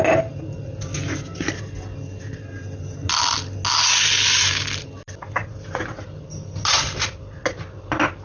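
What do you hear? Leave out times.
Glass spice jars, their plastic lids and clear plastic cups clinking and knocking as they are handled and set down on a tiled counter.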